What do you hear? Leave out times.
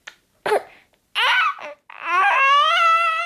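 Young baby babbling and cooing in a series of short, high-pitched sounds.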